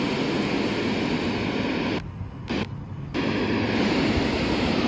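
Handheld weather radio putting out steady static hiss, which cuts out twice briefly near the middle. A low wind rumble on the microphone continues underneath.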